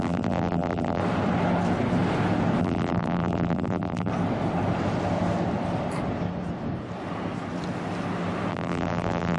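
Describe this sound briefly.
Diesel engine of a passing chemical tanker running with a steady low drone, with wind noise on the microphone.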